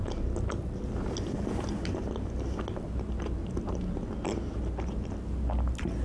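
Close-miked chewing of a mouthful of sausage, with many short wet mouth clicks and smacks throughout.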